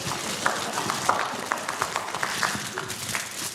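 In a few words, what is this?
plastic bag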